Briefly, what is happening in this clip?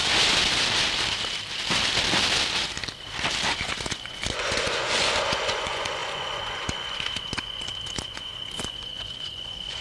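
Scratchy rustling and crackling in dry twigs and sand, with scattered clicks, as monitor lizards scrabble and grapple.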